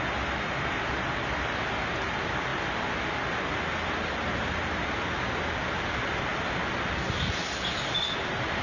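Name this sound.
noise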